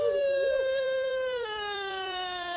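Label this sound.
voice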